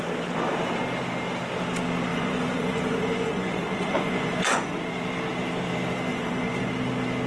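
John Deere 450J crawler dozer's diesel engine idling with a steady hum. A single sharp knock stands out about halfway through.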